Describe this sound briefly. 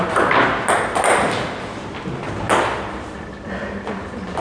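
Table tennis ball clicking off the bats and the table in quick succession.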